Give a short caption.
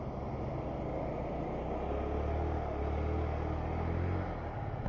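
Riding on a motor scooter in traffic: steady engine and road noise.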